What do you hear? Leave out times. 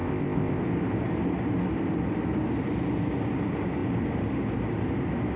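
MTR M-Train electric multiple unit running, heard from inside the car: a steady rumble of wheels on rail and running gear with a faint hum.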